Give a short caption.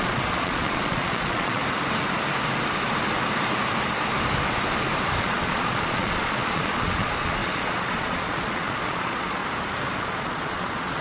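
Heavy thunderstorm downpour.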